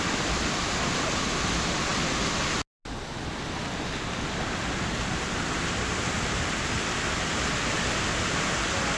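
Steady rushing of water running down a bowl water slide, cutting out for an instant about two and a half seconds in.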